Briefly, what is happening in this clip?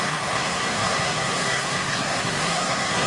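Tractor engine working under load while driving a Kverneland Taarup 4232 trailed disc mower cutting standing grass, a steady drone with the whir of the spinning cutter bar. The sound holds even throughout, with only slight dips in level.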